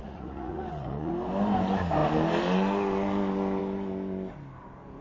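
Drift car's engine held high in the revs while the car slides sideways with its rear tyres squealing. The engine note wavers up and down, then holds steady and loud before falling away about four and a half seconds in.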